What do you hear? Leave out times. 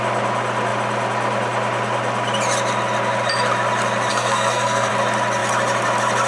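Milling machine running with a steady hum as its cutter machines out a half-inch hole in a hinge knuckle.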